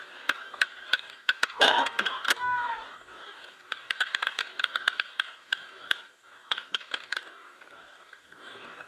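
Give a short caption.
Paintball markers firing many sharp shots, singly and in quick strings, some loud and close and others fainter, with distant shouting behind them.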